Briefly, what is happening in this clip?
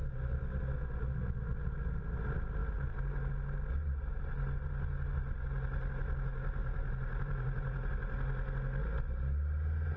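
Motorcycle engine running steadily while riding at town speed.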